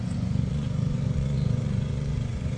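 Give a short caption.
Engine running steadily at one speed, a low drone.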